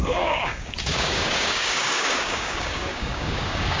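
Wind buffeting the microphone, a steady rushing noise, with a sharp knock about a second in followed by a louder gust.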